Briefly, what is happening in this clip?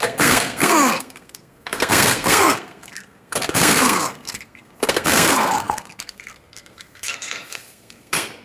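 Half-inch air impact wrench zipping off the wheel's five lug nuts in five short bursts, each winding down in pitch as the trigger is let go. A few lighter knocks and a sharp click follow.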